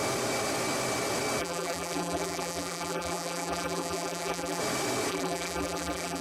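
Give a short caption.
F-18 cockpit noise: a steady rush of jet engine and airflow with a few held whining tones, as the jet comes in to land.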